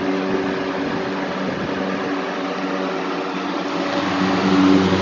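2007 Lakewood 20-inch brace-bladed box fan, model 101CC, running steadily: a motor hum under the rush of air from the blades, in good running order. It grows louder about three and a half seconds in as the microphone comes close to the grille.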